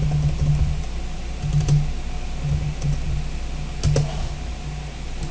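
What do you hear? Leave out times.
A few faint, scattered clicks of a computer keyboard and mouse as a node name is typed into a menu search and picked, over a faint low hum.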